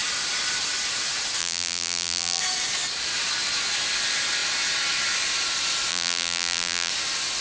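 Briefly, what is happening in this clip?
Angle grinder with a cut-off disc slicing through the corrugated steel wall of a shipping container.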